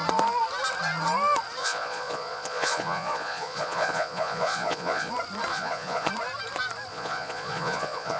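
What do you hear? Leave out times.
A large flock of Canada geese honking, a dense chorus of many overlapping calls.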